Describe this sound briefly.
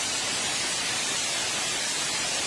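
Heavy hail falling and pelting the ground, a dense, steady hiss with no let-up.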